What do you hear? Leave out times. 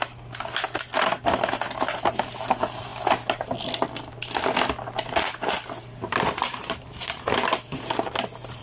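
Clear plastic wrapping crinkling and tearing as fingers and fingernails pick at it and peel it off a plastic toy beauty-set case: irregular crackles and clicks in spurts with short lulls.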